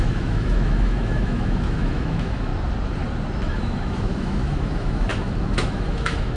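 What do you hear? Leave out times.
Busy city road traffic: a steady low rumble of passing vehicles.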